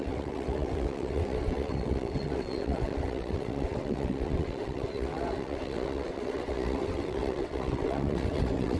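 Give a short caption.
Local suburban train running on the rails, its wheels clattering over the rail joints.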